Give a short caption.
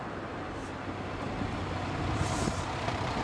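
The Shikoku Mannaka Sennen Monogatari diesel tourist train rolls slowly alongside the platform.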